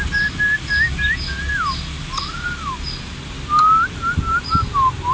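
A run of clear whistled notes, some held level and some sliding up or down, with a few short pauses. Behind them, short high chirps repeat about twice a second for the first half, with one more later.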